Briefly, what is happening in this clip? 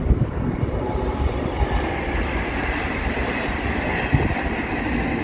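A train running past on the rails: a steady rumble of wheels.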